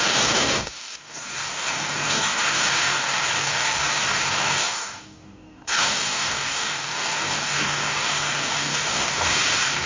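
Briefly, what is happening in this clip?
Fiber laser cutting machine cutting 3 mm stainless steel: a loud, steady hiss of assist gas blowing through the cutting nozzle, over a low steady hum.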